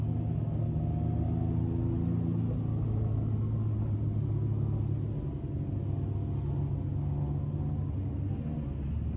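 Tuk-tuk engine running as the three-wheeler drives along. Its pitch shifts about halfway through as the speed changes, over a steady rush of road and wind noise in the open cabin.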